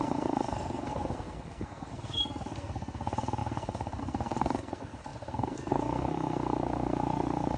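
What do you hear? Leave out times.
People's voices, mixed with street noise.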